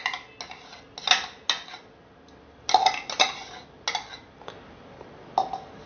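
Glassware clinking: a glass jar knocking and scraping against small glass bowls as a thick liquid is poured and scraped out of it. The clinks come in small clusters about half a second in, around two and a half seconds in, and once more near the end.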